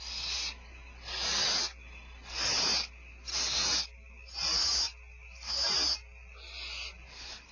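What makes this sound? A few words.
barn owl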